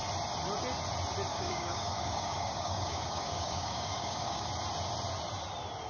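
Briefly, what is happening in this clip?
Electric balloon pump running loud and steady, blowing air through its nozzle into the valve of an inflatable ball pit's ring.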